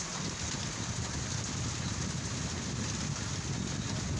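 Steady rain falling, with a low rumble underneath that grows slightly louder toward the end.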